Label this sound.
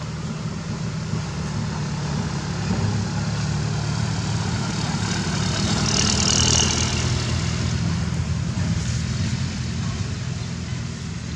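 vehicle engine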